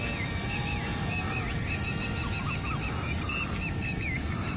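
Birds calling in a string of short, curving chirps over a steady high-pitched insect drone and a low rumble.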